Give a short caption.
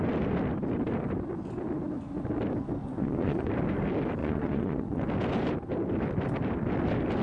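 Wind buffeting the microphone: a steady, loud rumble with no pauses.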